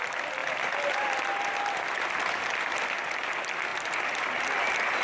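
A large audience applauding steadily, a dense mass of clapping that swells a little near the end.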